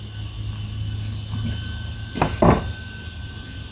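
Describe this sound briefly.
Wooden beehive parts being handled.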